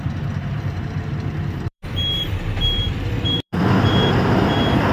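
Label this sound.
truck engine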